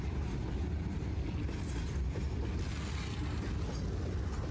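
Freight train of covered goods wagons passing close by: a steady, loud rush of wagon and wheel noise.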